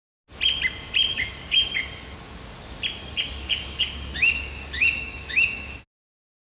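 Small songbird chirping: a run of about a dozen short, clear chirps, some with a quick upward slide, starting and stopping abruptly as an inserted sound clip.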